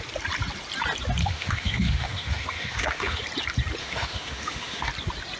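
Small waves lapping on open water: a soft trickling with scattered little splashes, over irregular low rumbles.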